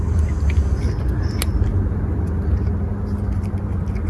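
A steady low rumble, with a few faint crunching clicks from a cat chewing dry kibble.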